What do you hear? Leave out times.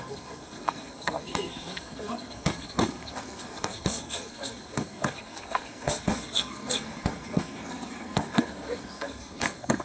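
Boxing punches smacking into handheld focus mitts: sharp slaps at irregular intervals, often in quick combinations of two or three.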